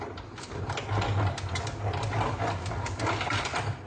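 Hand-cranked die-cutting and embossing machine being cranked, pulling a plate sandwich with paper on leaf-shaped cutting dies through its rollers: a low hum under a run of irregular small clicks.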